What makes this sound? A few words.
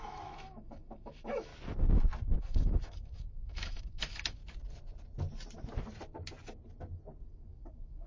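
rooster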